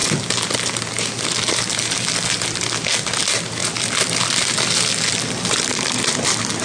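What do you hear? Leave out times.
Clear plastic wrapper of a foam squishy toy crinkling as it is handled and opened: a dense, irregular run of crackles.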